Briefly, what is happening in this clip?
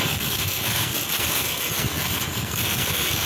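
Clear plastic packaging crinkling and rustling as a packed suit is handled.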